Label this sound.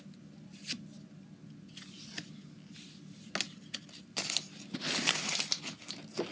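booster pack wrapper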